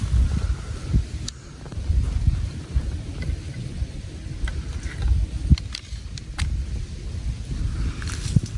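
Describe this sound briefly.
Wind buffeting the microphone in a low uneven rumble, with rustling and crunching of dry fallen leaves underfoot and scattered small clicks and jangles of handled gear.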